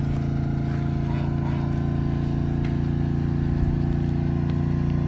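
Generator engine running at a steady speed, a constant even hum with no change in pitch.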